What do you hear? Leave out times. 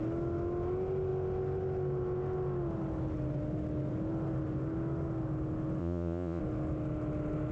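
Racing jet boat engine heard from onboard, running hard at speed with a steady note.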